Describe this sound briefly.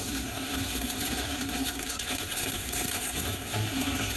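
Stick (arc) welder's arc crackling and sizzling as metal patch plates are welded on. The crackle breaks off briefly a few times and starts again.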